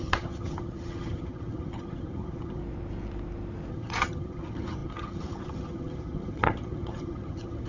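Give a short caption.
Glossy pages of a large photobook being turned by hand.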